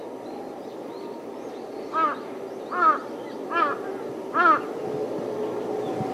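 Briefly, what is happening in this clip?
A crow cawing in two runs.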